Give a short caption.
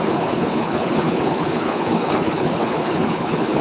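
Shallow rocky river running steadily: a constant rush of water over stones.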